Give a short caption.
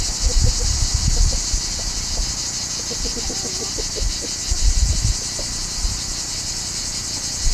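A steady, unbroken chorus of insects buzzing at a high pitch, with a few short low thumps scattered through it.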